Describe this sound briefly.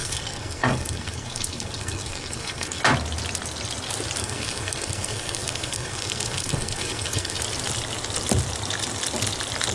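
Minced-meat kebabs sizzling in hot oil in a cast iron skillet.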